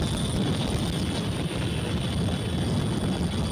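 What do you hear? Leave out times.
Steady travelling noise from riding through a road tunnel: engine and tyre rumble echoing off the tunnel walls.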